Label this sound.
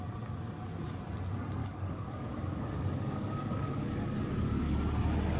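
engine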